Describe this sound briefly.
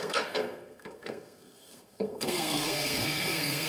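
Metal clicks and knocks as the chainsaw mill's bracket is set for the next cut.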